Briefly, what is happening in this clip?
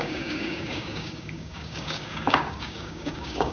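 Apple wedges being set down one by one in a stainless steel tray: a few faint, soft taps and clicks, spaced irregularly.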